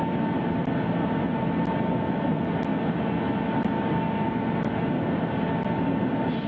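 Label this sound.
factory machinery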